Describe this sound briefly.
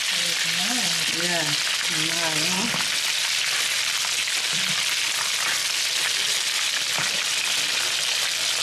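Breaded chicken pieces deep-frying in hot oil, a dense, steady sizzle and crackle of bubbling oil.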